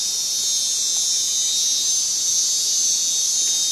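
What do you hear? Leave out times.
Steady, high-pitched chorus of swamp insects, a continuous shrill buzz that holds level without a break.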